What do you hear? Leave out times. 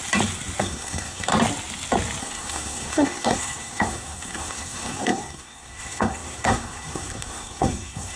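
Chicken pieces and sliced onions sizzling in oil in a frying pan, with irregular sharp knocks and scrapes as a wooden spatula stirs them.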